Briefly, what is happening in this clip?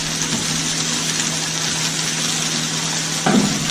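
Chicken, broccoli and potato sizzling steadily in a frying pan with teriyaki sauce, over a steady low hum.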